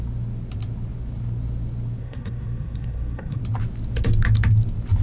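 Typing on a computer keyboard: scattered single keystrokes, then a quick run of louder keystrokes about four seconds in.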